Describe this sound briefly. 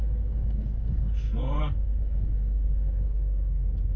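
Steady low rumble of a Scania S500 truck's engine and road noise, heard from inside the cab while driving slowly.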